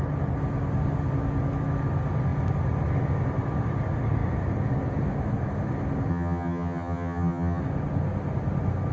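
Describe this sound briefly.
Freightliner semi truck's diesel engine droning steadily at highway cruise inside the cab, mixed with constant tyre and road noise at about 53 mph.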